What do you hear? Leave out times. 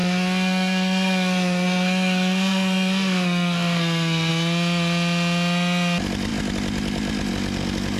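Stihl 661 chainsaw, a big two-stroke, revving up to full throttle and holding a steady high-revving note.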